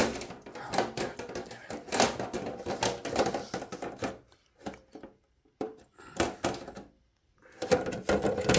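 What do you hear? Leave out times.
Clear plastic diffuser cover of an Industria 2500 light fitting being handled and pushed onto the fixture: repeated stretches of rattling, scraping and clicking plastic, with short pauses between them.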